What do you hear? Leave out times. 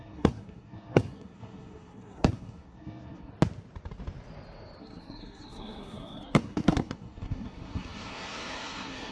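Aerial fireworks shells bursting in rapid succession: a dense run of sharp bangs and cracks.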